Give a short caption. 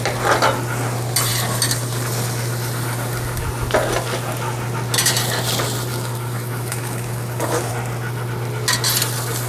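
Steaks sizzling on hot GrillGrates in a Big Green Egg kamado grill, with several sharp clinks of metal tongs against the grates as the steaks are lifted off. A steady low hum runs underneath.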